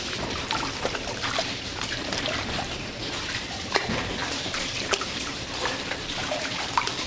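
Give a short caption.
Water running and churning in a stainless steel washing tub as peeled onions are rinsed by hand, a steady hiss with many small splashes.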